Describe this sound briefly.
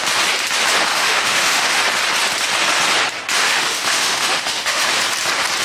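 A long string of firecrackers going off in a continuous dense crackle of rapid bangs, with only brief lulls.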